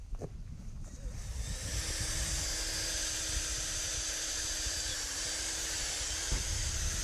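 Cordless drill running at a steady speed, boring into a wooden fence post. It starts about one and a half seconds in, dips briefly partway through, and cuts out near the end.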